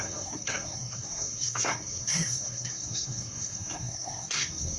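Pan of squid adobo simmering on a gas stove, with a wooden spatula knocking against the pan a few times; the loudest knock comes about four and a half seconds in. A steady high-pitched drone sounds underneath.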